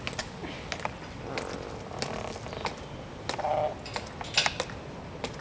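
Scattered sharp clicks and taps at an irregular pace, two or three a second, with a brief faint pitched sound a little past halfway.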